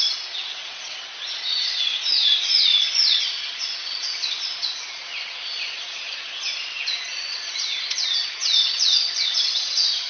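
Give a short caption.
Small birds chirping and twittering in a dense run of quick, high-pitched notes, growing louder and softer in bursts.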